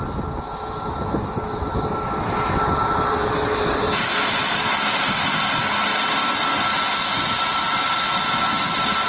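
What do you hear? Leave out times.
Boeing 737 MAX 8's CFM LEAP-1B jet engines running at taxi power: a steady whine with several held tones.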